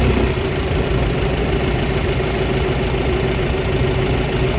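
Honda inline-four engine with an external distributor idling steadily at an even, unchanging speed, with a steady high hum.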